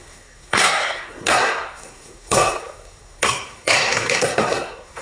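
Broken caulk-tube projectiles and steel nails set down one after another on a hard workbench: about five sharp knocks, each dying away quickly, then a few lighter clicks.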